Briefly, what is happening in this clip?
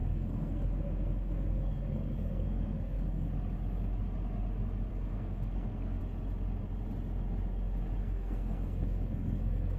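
1988 Mercedes-Benz Unimog's diesel engine running steadily while the truck reverses in third gear, heard from inside the cab as a continuous deep drone.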